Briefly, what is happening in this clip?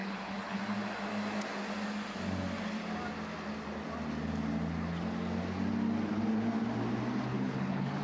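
Car engines and road traffic on a city street.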